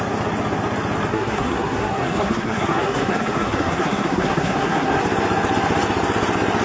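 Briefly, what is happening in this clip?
Small engine of a walk-behind self-propelled rice harvester running steadily under load as it cuts rice.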